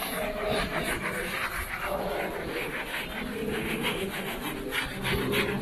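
Whiteboard eraser wiped across a whiteboard in quick back-and-forth strokes: a faint, rapid rubbing.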